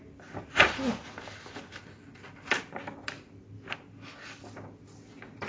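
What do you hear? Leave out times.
Scattered soft clicks and light knocks, about seven spread unevenly through a pause in the recitation, over a faint steady hum.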